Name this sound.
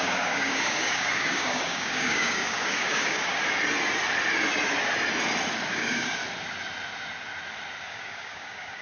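passing train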